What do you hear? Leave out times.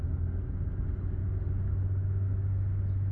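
A car driving, heard as a steady engine and road-noise drone.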